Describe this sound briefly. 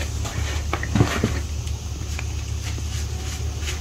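Cats eating pieces of chicken breast from a hand: small scattered chewing and biting clicks.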